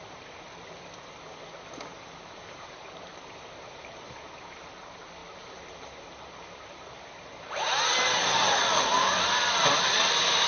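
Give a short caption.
Makita 36 V (18 V x2) brushless battery chainsaw cutting into a tea tree trunk.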